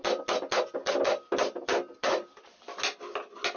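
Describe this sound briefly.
Plywood pieces knocked and slid on a workbench.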